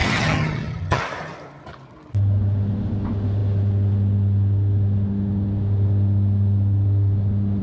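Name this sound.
aircraft engine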